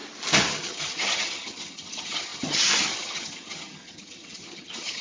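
Large cardboard shipping box being handled on a wood floor: a knock about half a second in, then irregular scraping and rubbing of cardboard, loudest about three seconds in.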